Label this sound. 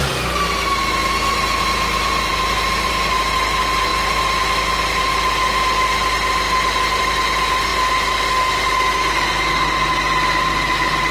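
motorcycle engine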